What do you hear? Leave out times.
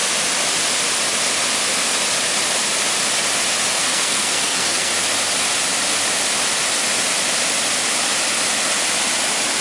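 Wide waterfall rushing steadily, a continuous hiss of falling water, strongest in the high pitches and unchanging throughout.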